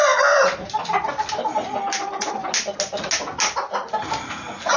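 Aseel (Indian game) roosters calling in a coop: a short pitched call at the start, then a string of sharp taps and scuffs, and a rooster starting to crow near the end.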